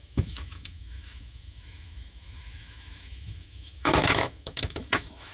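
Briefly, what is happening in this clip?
Paper and craft supplies handled on a work table.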